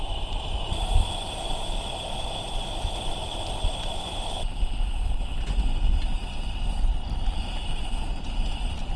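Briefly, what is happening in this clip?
Low, uneven wind rumble on the microphone, with faint pops and ticks from a pot of stew bubbling over a charcoal grill.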